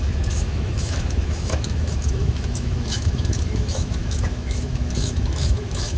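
Ratcheting wrench clicking in short irregular runs as it turns a hose-clamp screw, over a low steady rumble.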